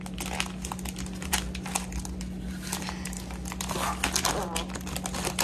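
Thin clear plastic packaging bag crinkling and crackling in rapid little snaps as it is pulled at by hand to open it, over a steady low hum.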